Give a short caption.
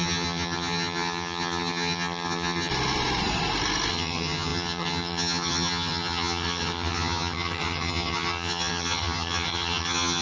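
Compact tractor's diesel engine working under load as its front dozer blade pushes wet mud.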